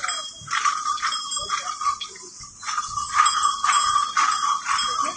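Small metal bells jingling over and over in an uneven rhythm, with a lasting ringing tone beneath.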